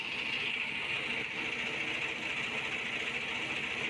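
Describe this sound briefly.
Diesel generator (genset) running steadily at constant speed, with a fast even low throb and a steady high hiss over it.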